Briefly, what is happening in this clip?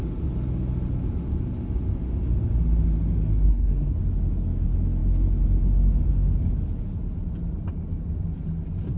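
Low rumble of a car's engine and tyres heard from inside the moving car, the engine note rising and falling as it speeds up and slows, with a few faint clicks.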